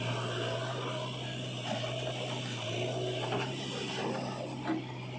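A JCB 3DX backhoe loader's diesel engine running steadily as it works the digging arm, with a few short knocks about one and a half, three and a half and four and a half seconds in.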